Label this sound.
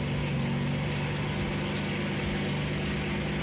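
car engine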